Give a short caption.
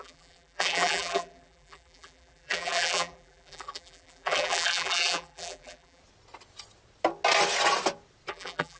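Clear plastic drawers being slid one after another into the slots of a painted metal drawer cabinet.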